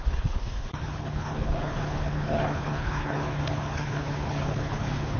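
An engine drones steadily from about half a second in, an even hum with several overtones. Before that come a few low rumbling thumps on the microphone.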